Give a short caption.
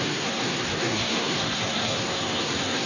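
Waterfall in heavy, muddy flow crashing into its pool.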